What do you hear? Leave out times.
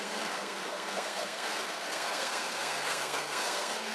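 Heavy storm rain and strong gusting wind.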